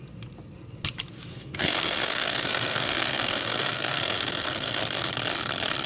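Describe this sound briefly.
A few handling clicks.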